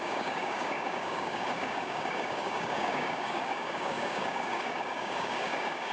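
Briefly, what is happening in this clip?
East Coast InterCity 225 electric train (Class 91 locomotive and Mark 4 coaches) passing at speed: a continuous loud rush of wheels on rail with clickety-clack over the rail joints.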